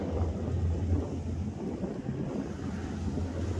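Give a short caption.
Wind buffeting the microphone over choppy sea, with a steady low drone from the engines and propellers of a hovercraft out on the water.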